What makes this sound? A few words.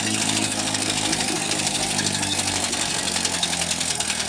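air compressor engine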